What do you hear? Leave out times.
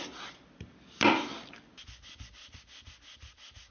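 A run of quiet everyday handwork sounds. First faint lace ticks and a rustle from bootlaces being pulled and tied.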